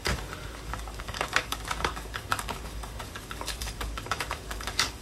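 Sponge dabbing watery paint onto a paper card: faint, irregular quick taps and pats.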